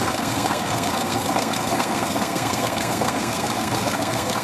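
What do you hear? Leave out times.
Electric automatic cigarette tube filling machine running steadily, a fast even mechanical clatter from its turning drum and filling mechanism.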